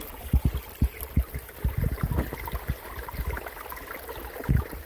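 Creek water gurgling as it runs over and through a small sluice box, with several low thumps scattered through.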